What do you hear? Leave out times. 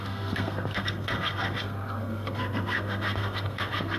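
A fork and knife scraping and clicking against a baking tray and the meat while the twine is pulled off a roast pork leg, with a string of short scrapes and several sharp clinks.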